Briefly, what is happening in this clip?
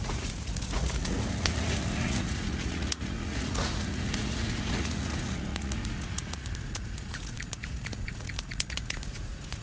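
Dry brush and a bundle of dry bamboo strips burning, crackling and popping steadily with many small sharp snaps.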